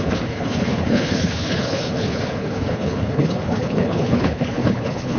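Amtrak passenger cars rolling past close by, with a steady rumble and clatter of steel wheels on the rails.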